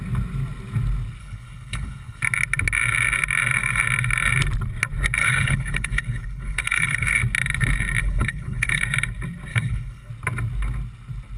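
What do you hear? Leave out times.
J/24 keelboat under sail: a steady low rumble of wind and water on the onboard microphone.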